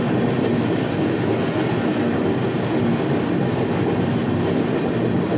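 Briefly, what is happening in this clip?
A moving freight train heard from on board, out on a car's open end platform. The wheels and running gear on the rails make a loud, steady rumble and rattle, with scattered clicks from the track.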